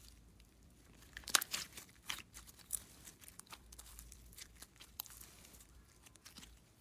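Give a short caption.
Thick blue slime squeezed out of a rubbery squishy ball and pressed into a dish of slime, making a run of short sticky crackles and pops.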